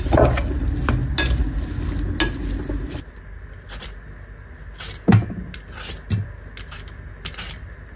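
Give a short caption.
A silicone spatula knocks and scrapes against a glass mixing bowl as seasoned beef chunks are stirred: irregular sharp clacks over a steady hum.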